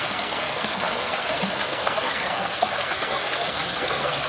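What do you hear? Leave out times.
Rainwater pouring steadily out of a drain opening into a flooded gutter, splashing and gurgling.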